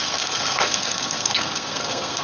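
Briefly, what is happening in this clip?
Kitchen knife cutting a cucumber on a wooden cutting board, with sharp knocks and clinks of bowls.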